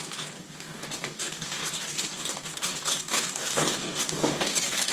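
Plastic Warheads candy bag crinkling and crackling in a quick, irregular run as it is handled and pulled open.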